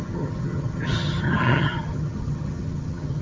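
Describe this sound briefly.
Steady low rumble of a car driving, heard from inside the cabin.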